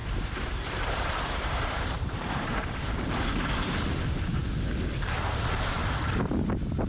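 Wind rushing over the microphone during a fast downhill ski run, with the hiss of edges on snow swelling and easing from turn to turn.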